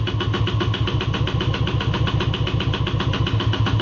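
A Honda NSR 125 R two-stroke being cranked on its electric starter: a steady, rapid, even pulsing that goes on without the engine catching, after the bike has stood unused for months.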